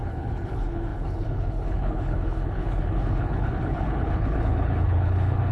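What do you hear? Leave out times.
Mercedes-Benz Citaro city bus diesel engine running under way, its note rising and falling with acceleration and gear changes.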